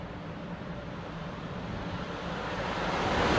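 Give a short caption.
A Nozomi Shinkansen bullet train running through the station at high speed without stopping.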